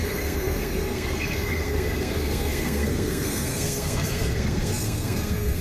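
Double-stack intermodal well cars loaded with containers rolling past close by: a loud, steady rumble of steel wheels on rail.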